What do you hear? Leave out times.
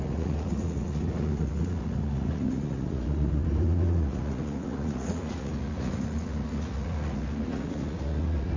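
Diesel single-deck bus heard from inside the saloon while under way: a steady engine drone with a whine that rises and falls a few times.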